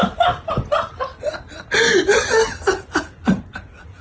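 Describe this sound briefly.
A person laughing in several bouts of giggling and chuckling, with breathy in-breaths between the bouts.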